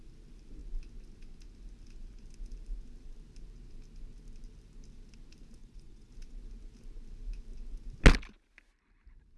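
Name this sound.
speargun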